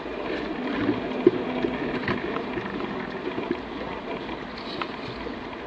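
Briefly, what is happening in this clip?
A steady engine hum with a few scattered sharp clicks and scrapes of stones as gravel is scooped from a pit.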